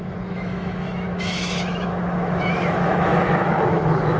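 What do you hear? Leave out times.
A motor vehicle passes on the road.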